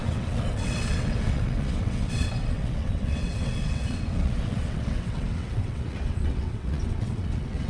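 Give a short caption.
Double-stack intermodal freight cars rolling past on the rails: a steady low rumble of wheels and cars, with high-pitched wheel squeal that rises and fades several times.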